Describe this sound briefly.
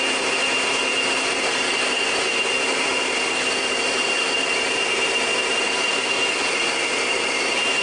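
Short Tucano's Garrett TPE331 turboprop engine and propeller running steadily in flight: an even rushing noise with several steady whining tones over it.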